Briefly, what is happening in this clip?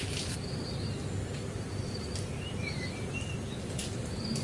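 Birds chirping faintly over a steady low hum.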